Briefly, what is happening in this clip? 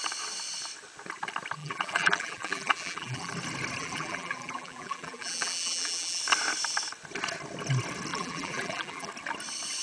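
Scuba regulator breathing heard underwater: hissing inhalations through the demand valve alternating with bubbling exhalations, about three breaths in a steady rhythm.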